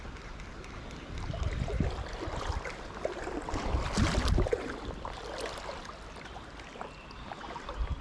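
Water sloshing and splashing around a wader's legs as he steps through a shallow river, with the river running over a riffle. The splashes are heaviest about two seconds in and again around four to four and a half seconds in.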